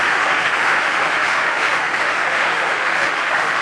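Steady applause from many people clapping in a parliament chamber, a sustained round without a break.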